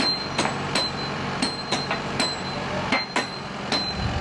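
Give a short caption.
Spike mauls hammering steel track spikes into the ties.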